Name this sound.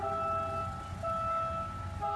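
train horn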